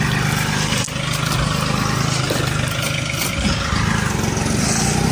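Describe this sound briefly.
Compact tractor's engine running steadily.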